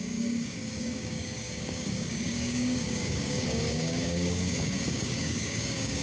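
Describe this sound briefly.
Handheld angle grinder with an abrasive disc grinding rust and paint off the steel collar and cylinder of an old 30-ton hydraulic jack, a harsh steady hiss over the motor's whine.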